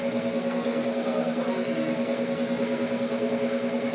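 A steady two-note electrical hum with faint, indistinct voices murmuring in the room.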